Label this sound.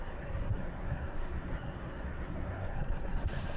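excavator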